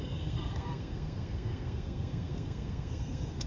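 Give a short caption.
Feathered shuttlecock being kicked back and forth in a đá cầu rally.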